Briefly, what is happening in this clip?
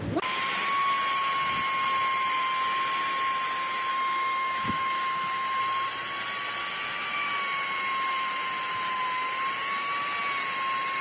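Compact trim router cutting a slot into a round wooden slab.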